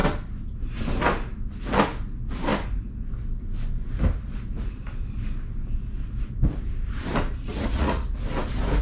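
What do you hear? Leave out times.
Bed sheets being handled and pulled on a mattress: fabric rustling and swishing in a string of irregular strokes.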